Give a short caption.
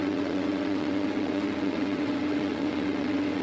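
New Holland tractor's diesel engine working hard as it pulls a cultivator deep through the soil, heard close to the exhaust stack.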